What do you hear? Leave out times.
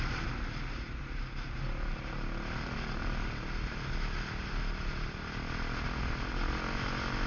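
Kawasaki dirt bike engine running steadily as the bike rides along at speed, with wind rushing over the helmet-mounted camera.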